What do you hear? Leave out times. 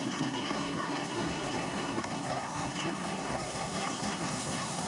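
Steam ploughing engine running steadily, a continuous mechanical clatter with hissing steam.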